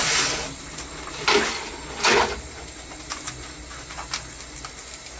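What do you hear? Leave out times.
Tape and insulation wrapping being peeled and torn by hand off a solar water heater's pipes and valve.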